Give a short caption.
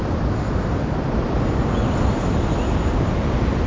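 Ocean swell surging and breaking as white water against a rock ledge, with wind buffeting the microphone.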